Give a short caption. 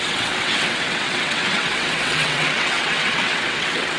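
Steady rain falling, an even hiss that holds without let-up.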